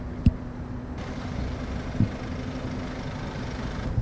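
Steady engine hum with a low held tone, as of machinery running at a construction site, with two short low knocks, one about half a second in and one about two seconds in.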